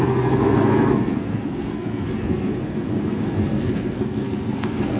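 1996 Dodge Ram 2500 pickup's engine running as the truck drives across open pavement. It is louder for about the first second, then settles to a steady lower drone.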